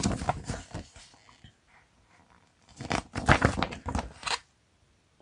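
Paper rustling as a printed setup guide is handled and its pages flipped: a short spell at the start, then a louder run of crackling page turns about two and a half seconds in.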